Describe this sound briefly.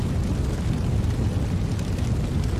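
Wood fire burning in a perforated metal fire pit: a steady low rumble of flames with frequent sharp crackles and pops from the burning logs.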